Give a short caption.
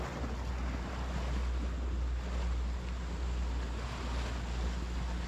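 Boat engine running steadily under way, with water rushing and splashing past the hull and wind buffeting the microphone.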